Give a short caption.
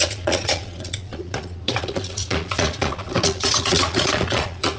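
Metal kitchen tongs clicking and clattering against small plastic toy wheelie bins and a plastic tub on a tiled floor, in irregular knocks.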